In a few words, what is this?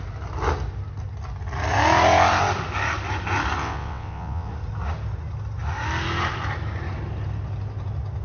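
race car engine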